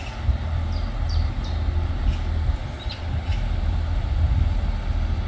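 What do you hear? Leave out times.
Diesel engine of a Pacer railbus running steadily with a deep rumble.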